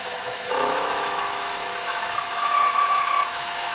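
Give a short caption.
Mini lathe running while its cutting tool turns down an oiled metal workpiece: a steady scraping cutting noise with a steady whine.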